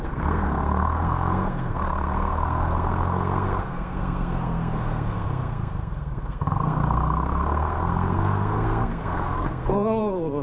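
Yamaha R15 V3's single-cylinder engine pulled hard at full throttle, its note climbing and dropping back at each gear change. A brief warbling tone sounds near the end.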